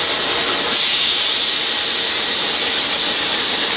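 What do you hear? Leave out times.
A train running through a station, a steady loud rumble and rail noise.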